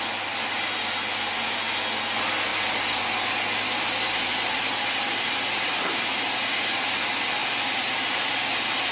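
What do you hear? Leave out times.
Band sawmill blade ripping lengthwise through a squared block of very hard ironwood: a steady, loud sawing noise with a constant low hum under it.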